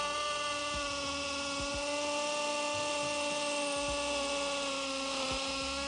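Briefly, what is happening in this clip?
Ingco CIDLI20012 20 V cordless hammer drill in hammer mode, drilling a hole into a wall with a 6 mm concrete bit.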